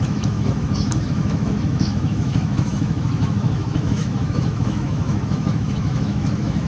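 A steady, engine-like low hum, with faint scattered crackles above it.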